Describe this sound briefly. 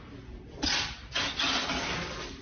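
Handling noises from assembling a collapsible metal frame: a series of scrapes and rustles.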